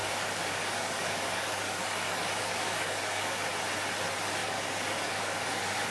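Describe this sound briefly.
Henry canister vacuum cleaner running steadily: an even rush of air over a constant low motor hum, with no change in speed.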